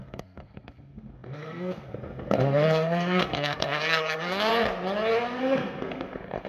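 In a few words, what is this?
rally car engine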